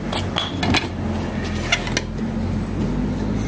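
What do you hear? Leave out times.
Metal clinks and knocks as a copper tube is handled and set into a half-inch Imperial Eastman lever tube bender.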